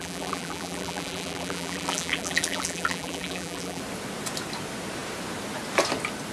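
A hand scooping lumps of freshly churned butter out of buttermilk in a plastic bucket: faint wet drips and splashes, bunched between one and a half and three seconds in. About five and a half seconds in comes one sharper knock as the hand reaches into a steel pot.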